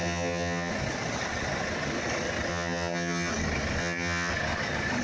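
Motor vehicle engines idling in stalled traffic on a flooded road: a steady low engine hum with an even wash of noise over it.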